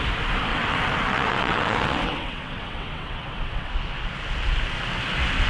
Sound effects > Vehicles
Car00057738CarMultiplePassing
automobile, car, drive, field-recording, rainy, vehicle